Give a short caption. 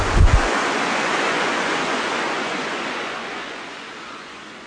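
Sea waves surging in and receding.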